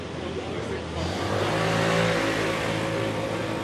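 A car engine speeding up as the car pulls away close by, with tyre noise on cobblestones. It swells to its loudest about two seconds in, then eases off.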